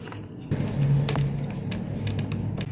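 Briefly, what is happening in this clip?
Irregular clicks and knocks of hard plastic as a toy cassette player's case is handled and screwed back together with a screwdriver.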